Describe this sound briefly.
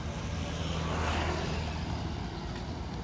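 Motorcycle engines running as they ride past close by on a street.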